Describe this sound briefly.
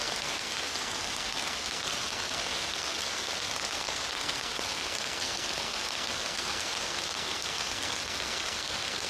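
Steady rain falling on forest foliage, a constant patter with many single drops ticking on leaves throughout.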